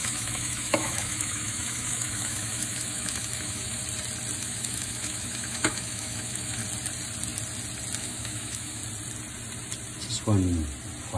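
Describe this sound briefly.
Diced potatoes frying in a skillet.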